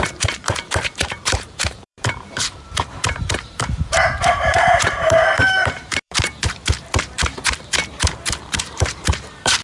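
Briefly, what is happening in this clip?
Wooden pestle pounding salt and chili in a stone mortar.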